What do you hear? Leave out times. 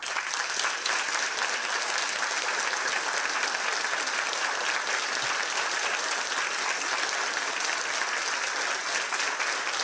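Audience applauding.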